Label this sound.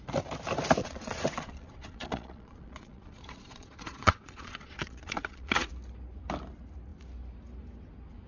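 plastic wrapping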